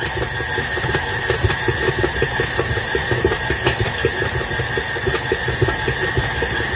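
KitchenAid Artisan stand mixer coming up to speed just after the start, then running with a steady motor whine and a fast, regular slapping as the dough hook works a stiff pizza dough loaded with extra flour.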